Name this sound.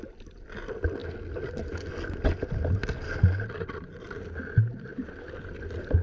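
underwater water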